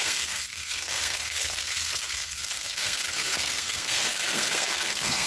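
Thin plastic bread bag crinkling and rustling as it is twisted and folded shut by hand, a continuous irregular crackle.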